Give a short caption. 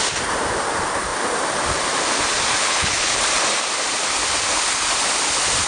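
A waterfall cascading down a rock face: a loud, steady rush of falling water.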